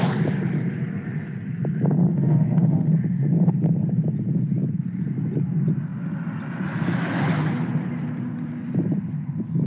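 Wind buffeting a handheld phone's microphone while riding a bicycle on a road: a loud, steady low rumble with irregular buffeting, and a broader hiss that swells and fades about seven to eight seconds in.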